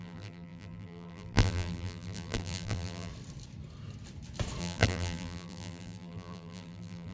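Thumps of boxing gloves hitting a heavy punching bag: a sharp loud one about one and a half seconds in, a few lighter ones after it, and another strong one about five seconds in, over a low steady hum.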